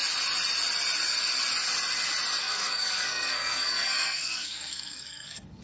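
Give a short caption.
Angle grinder with a cutting disc grinding through the metal casing of an air compressor.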